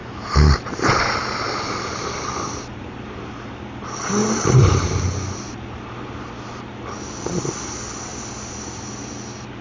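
A man snoring in his sleep with a weird sound: two short, loud snorts, about a second in and again near five seconds, each followed by a long, airy, hissing breath.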